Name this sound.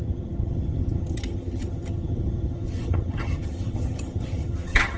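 scissors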